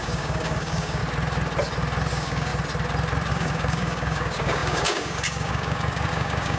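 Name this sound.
engine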